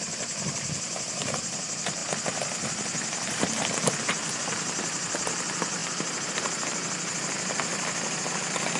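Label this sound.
SUV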